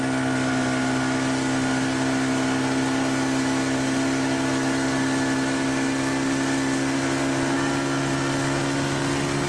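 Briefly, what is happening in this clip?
A motorboat's engine runs steadily under way, with water rushing past the hull.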